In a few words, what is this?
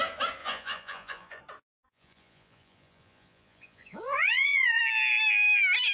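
cat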